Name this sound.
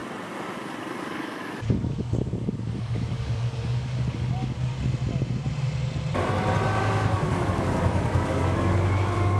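armored vehicle engine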